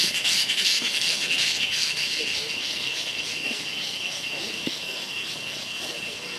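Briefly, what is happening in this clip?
An insect calling with a shrill, rapidly pulsing buzz.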